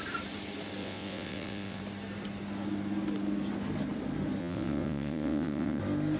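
Electric multiple unit pulling away from the platform: a steady traction-motor hum of several tones growing louder, with a whine starting to rise in pitch near the end.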